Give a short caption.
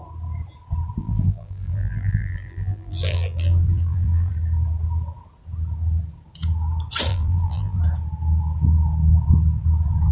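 A knife scraped down a ferrocerium firesteel rod, a series of about nine short, sharp rasping strikes spaced unevenly, throwing sparks into palm-fibre tinder that has not yet caught.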